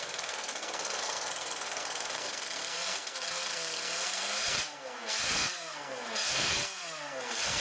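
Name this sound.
two-stroke engine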